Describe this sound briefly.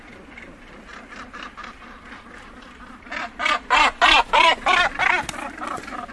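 Northern gannets calling at a breeding colony.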